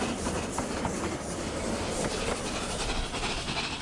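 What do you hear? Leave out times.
The Coffee Pot steam railcar (Steam Motor Coach No. 1) working uphill, its exhaust beating in a rapid, even rhythm over the sound of the wheels on the rails.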